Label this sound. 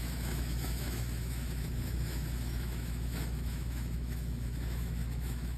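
plastic bag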